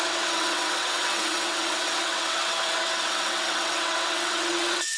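Plunge router with a cove bit running steadily at full speed while routing a rounded pit into a maple board: a steady whine over a whirring hiss. About five seconds in it cuts abruptly to a thin, steady high whistle.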